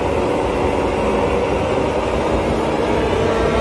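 A low, rumbling swell with faint sustained tones underneath, part of a dark, ominous background score.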